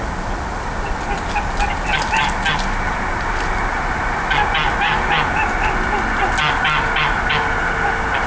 Geese eating midnight snack, train passing, Zoom H4n Pro
Vlaanderen, België - Belgique - Belgien, 27 May 2020